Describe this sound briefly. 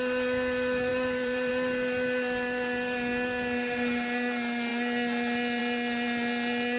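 Small two-stroke nitro glow engine for an RC car running steadily on a run-in bench as it is broken in, a steady high-pitched buzz.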